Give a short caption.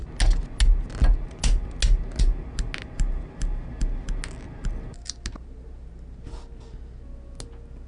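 Small plastic model-kit parts clicking as they are handled and pressed together with fingers and metal tweezers.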